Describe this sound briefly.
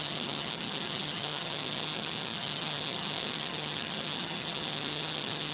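Steady hum and hiss of rooftop air-conditioning units running, an even drone with no breaks.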